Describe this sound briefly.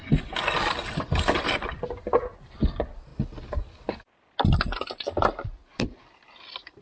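Flat stones of a dry-stone wall knocking and scraping against each other as they are pulled off the wall and set down.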